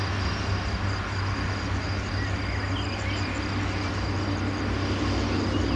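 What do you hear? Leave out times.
Summer outdoor ambience.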